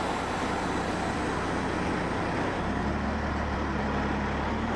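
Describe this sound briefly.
MK45 diesel-electric narrow-gauge locomotive running at a standstill, its engine note stepping up a couple of times.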